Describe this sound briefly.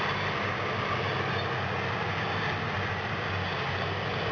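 Caterpillar 657E wheel-tractor scrapers' diesel engines running under load, the pitch climbing and holding.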